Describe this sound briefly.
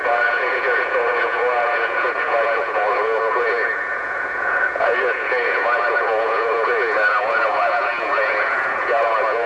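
A distant station's voice coming in over a Uniden HR2510 10-meter radio's speaker, talking without a break, narrow and telephone-like with band noise under it.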